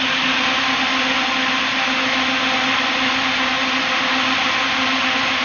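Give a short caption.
Steady whirring hum of a BTU hydrogen belt furnace's machinery running, a low steady tone under a broad hiss.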